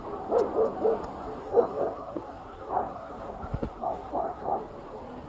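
Caucasian Shepherd Dogs barking in short runs of two or three barks, with pauses between. There is a dull thump about three and a half seconds in.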